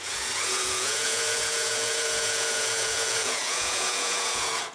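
Cordless drill/driver running under load into a wooden board, with a steady whine. The whine picks up about a second in, drops a little past the middle, and the motor stops near the end.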